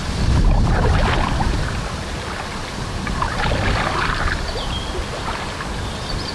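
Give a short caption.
A sailboat's engine runs steadily as the boat motors past, a sound with several held tones.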